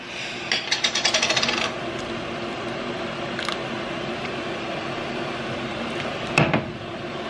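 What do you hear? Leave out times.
A wooden spoon stirs a thick meat-and-tomato sauce in an enamelled cast-iron pot.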